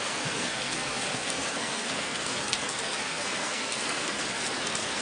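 Steady rain falling, an even hiss of downpour with no change throughout.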